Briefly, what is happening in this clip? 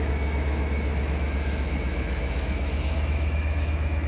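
West Coast Railways Class 57 diesel-electric locomotive, with its EMD two-stroke engine, running past close by with a rake of Mk4 coaches.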